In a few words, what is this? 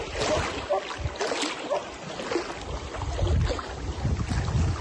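lake waves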